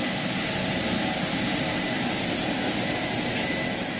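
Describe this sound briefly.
Steady jet aircraft noise: a continuous rush with a thin high whine.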